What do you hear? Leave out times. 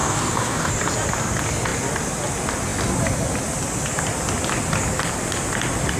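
Footsteps with scattered light clicks and taps of archery gear as archers walk past carrying their bows, over a steady outdoor background with faint distant voices.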